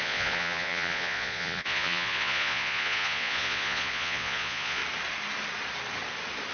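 Hornby OO-gauge Class 390 Pendolino model train running along the track: a steady rushing hiss of wheels on rail and motor. It cuts out for an instant about one and a half seconds in.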